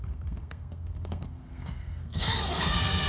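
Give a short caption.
Cordless drill/driver whining in about half a dozen bursts, driving screws to fasten straps holding metal-clad cable to the wall. Its pitch dips and recovers as each screw bites.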